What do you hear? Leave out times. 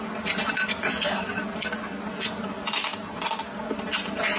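Wooden chopsticks clicking against a bowl, with eating sounds: a string of short sharp clicks over a steady faint hum.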